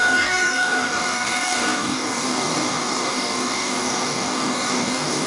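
MultiCam CNC router cutting a wooden board, with a vacuum hose drawing off the chips: a loud, steady rush of suction with a high whine that stops about one and a half seconds in, while the suction noise carries on.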